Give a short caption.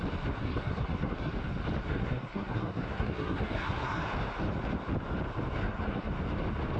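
Rhaetian Railway metre-gauge train running at speed: a steady loud rumble and roar of the ride.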